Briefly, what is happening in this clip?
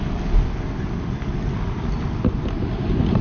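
Steady low rumble of wind and handling noise on a handheld microphone carried at walking pace, with a few light knocks.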